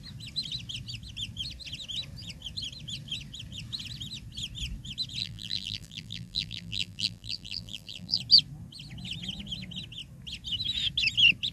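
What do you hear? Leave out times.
White-throated kingfisher nestlings begging with rapid, high-pitched chittering calls. The calls start as scattered chirps and thicken into an almost unbroken chatter.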